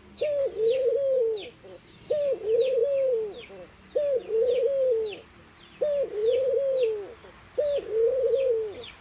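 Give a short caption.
Caged collared dove cooing.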